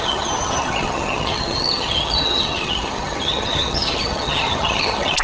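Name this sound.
birds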